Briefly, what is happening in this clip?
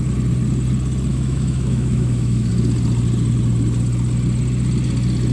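Diesel engine of a JCB 3DX backhoe loader running steadily while the backhoe digs mud.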